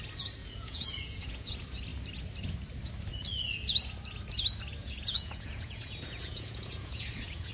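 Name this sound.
rooster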